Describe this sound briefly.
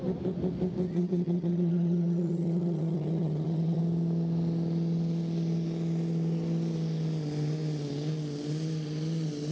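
Massey Ferguson farm-class pulling tractor's diesel engine at full throttle, dragging the weight sled.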